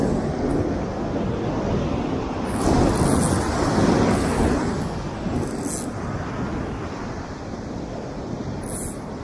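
Wind buffeting the microphone over the rush of surf breaking on the beach, swelling loudest in the middle and easing off towards the end.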